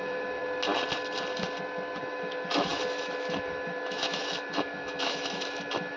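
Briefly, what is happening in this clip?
Stick (arc) welding on a steel frame.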